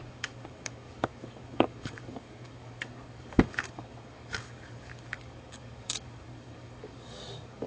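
Lego pieces being handled and pressed together: scattered small plastic clicks and taps, the loudest about three seconds in, over a faint steady hum.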